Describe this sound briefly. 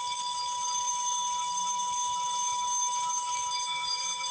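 Fire alarm bell ringing continuously after a key-switch activation.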